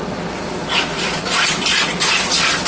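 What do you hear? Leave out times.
A flat whisk scraping and stirring milk gravy in an enameled cast-iron skillet.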